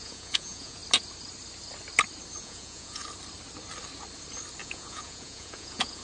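Night insects chirring in a steady high drone, with a few sharp crunches as crispy fried mantis is chewed close to the microphone.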